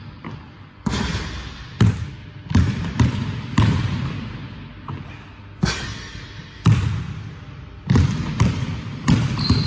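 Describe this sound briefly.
Basketball dribbled on a hardwood gym floor.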